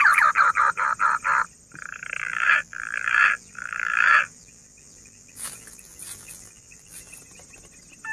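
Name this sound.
green pigeon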